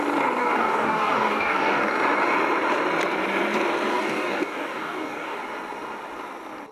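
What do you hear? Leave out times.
Scale RC crawler's 27-turn brushed 540 electric motor and geartrain whining under load as it crawls up a dirt bank, the pitch rising and falling with the throttle.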